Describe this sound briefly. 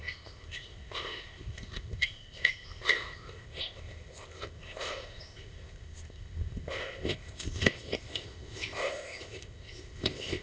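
Young macaque biting and chewing a piece of ripe mango, irregular smacking and crunching clicks.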